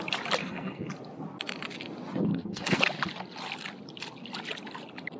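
Water splashing at the side of a kayak, with knocks against the hull, as a landed redfish on a stringer goes into the water and thrashes. The loudest splashing comes about two and a half seconds in.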